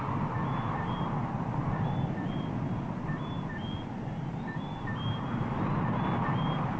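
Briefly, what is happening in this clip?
Wind blowing across open grassland and buffeting the microphone in gusts, with a small high two-note chirp repeated over and over.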